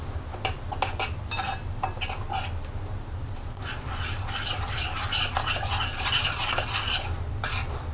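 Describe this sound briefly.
Metal spoon stirring flour batter in a ceramic bowl.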